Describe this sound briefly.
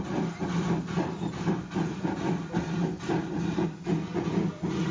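Small steam locomotive hissing steam steadily, with a low hum beneath the hiss.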